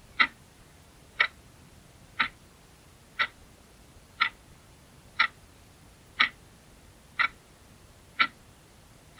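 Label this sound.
clock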